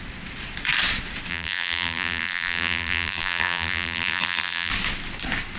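Bubble wrap and plastic sheeting crinkling in bursts about once a second as it is pulled and unwrapped by hand.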